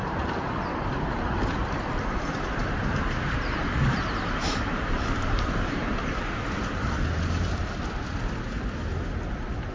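City street traffic, a steady rumble of passing vehicles, with a brief high hiss about four and a half seconds in.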